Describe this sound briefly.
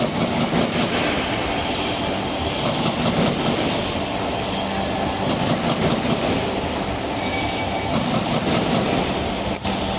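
Automatic corrugated cardboard partition assembly machine running.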